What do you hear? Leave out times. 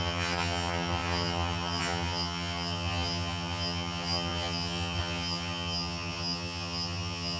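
Night chorus of crickets and other insects: a steady, evenly pulsing high trill.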